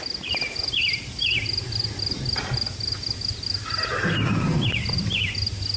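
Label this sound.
cricket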